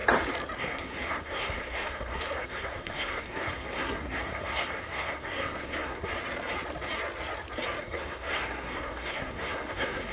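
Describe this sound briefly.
Riding noise of a bicycle on a paved road: steady wind rumble on the microphone and tyre noise.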